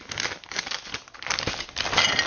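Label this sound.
candy bag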